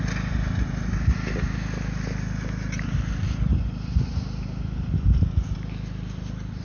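Small riding lawn tractor engine running steadily as it tows a rake across the lawn, heard from a distance, with a few low knocks on the microphone.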